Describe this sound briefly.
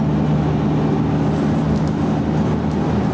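Scania N113DRB double-decker bus on the move, its engine and driveline whine rising and falling slowly in pitch over steady road noise.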